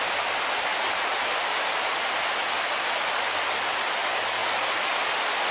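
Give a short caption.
A shallow rocky river running over stones, a steady, even rush of water.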